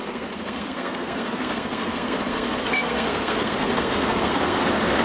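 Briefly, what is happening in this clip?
0 gauge model goods trains running on layout track, a steady rumble and clatter of wheels.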